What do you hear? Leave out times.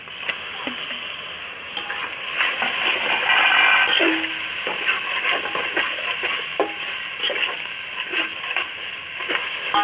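Onion-tomato masala sizzling in oil in an aluminium pot while a steel spatula scrapes and clacks against the pot as it is stirred.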